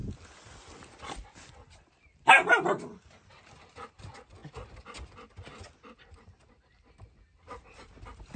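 A golden retriever and a malamute puppy play-fighting, with panting and the scuffle of paws. One short, loud bark about two seconds in.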